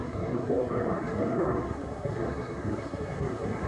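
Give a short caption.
A commuter train passing along the tracks.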